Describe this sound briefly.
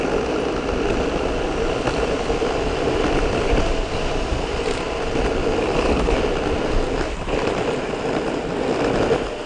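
Skateboard wheels rolling over pavement.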